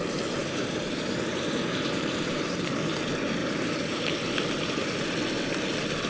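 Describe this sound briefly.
Portable camp stove burner running steadily under a frying pan.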